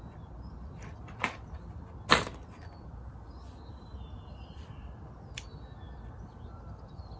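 Two sharp clicks about a second apart, the second louder, as the propeller of a Cox .049 glow engine is flicked over by hand; the engine does not catch and run.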